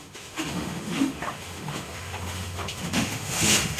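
Gir cattle making a string of short, low grunting calls during hand-milking, with a brief hiss near the end.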